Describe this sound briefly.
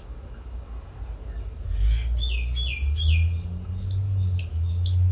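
Olive oil glugging out of an upturned bottle into a measuring jug.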